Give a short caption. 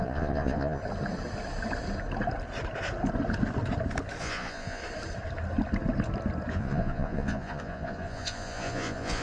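Underwater sound of scuba diving.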